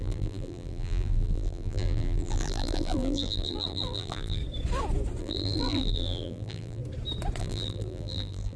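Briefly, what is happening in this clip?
Birds calling.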